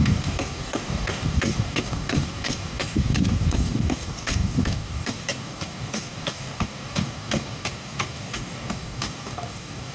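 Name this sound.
digging tool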